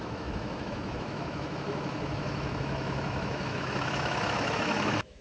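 Diesel engines of MAN trucks driving toward the listener, a steady engine hum with road noise that grows louder as they near. It cuts off suddenly a little before the end.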